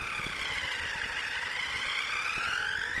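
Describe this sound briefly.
Radio-controlled racing saloon car's motor and drivetrain whining, heard close from a camera on the car.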